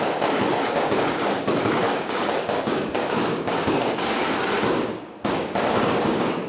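Daytime festival fireworks barrage: a dense, rapid stream of bangs and crackling from aerial shells and firecrackers. It drops off briefly about five seconds in, resumes for about a second, then dies away near the end.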